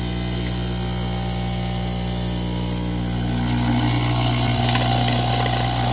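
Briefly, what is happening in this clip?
The newly replaced vibration pump of a DeLonghi EC 155 espresso machine running with a steady buzzing hum as it draws water to fill the lines.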